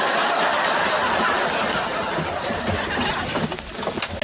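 Studio audience laughing, starting suddenly and dying away over about four seconds, with a few light knocks near the end.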